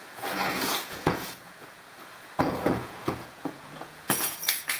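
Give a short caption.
Hard plastic tool case handled on a workbench: it is knocked and shuffled about.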